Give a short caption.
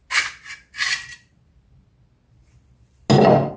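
Steel scabbard parts and pliers being handled on a wooden workbench.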